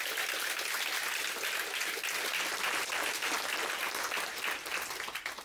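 Small audience applauding, a dense run of hand claps that thins out near the end and stops.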